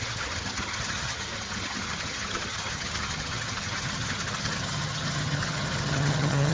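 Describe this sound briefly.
Spring water pouring from a pipe into a 5-gallon plastic jug, a steady splashing trickle, with a small stream running beneath.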